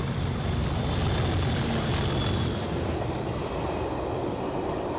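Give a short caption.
Class 37 diesel locomotives pass at speed, engines running loud.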